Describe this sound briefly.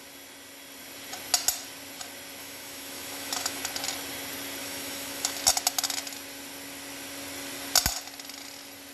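Steel bolts clinking against one another in the hand and against a steel plate as they are set down one at a time, in irregular sharp clicks. A steady low hum runs underneath.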